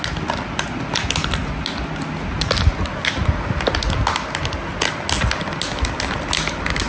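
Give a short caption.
Stiff clear plastic blister packaging being handled and pulled at by hand.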